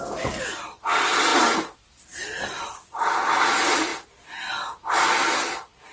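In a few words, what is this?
blowing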